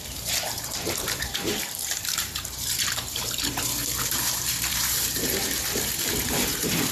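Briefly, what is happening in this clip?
Water running from a garden hose and splashing over hands as they are washed with soap.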